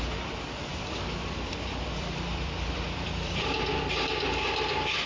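Compact glass-lifting machine with vacuum cups running with a steady low motor hum. About three seconds in, a louder mechanical whine with a hiss over it comes in and goes on in surges as the machine works.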